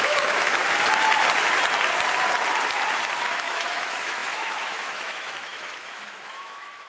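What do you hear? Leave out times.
Audience applauding in a large hall after a live tango performance, with a few voices calling out over the clapping.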